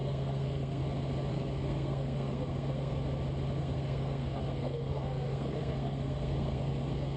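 Robinson R44 Raven II helicopter in level flight, heard from inside the cabin: the steady, loud drone of its six-cylinder Lycoming IO-540 engine and rotor system, unchanging in pitch and level.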